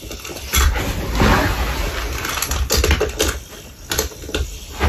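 Scattered clicks and knocks of a battery-powered Mattel Thomas toy engine being handled on wooden train track. There is one sharp knock about three-quarters of a second in and a cluster of clicks around the middle.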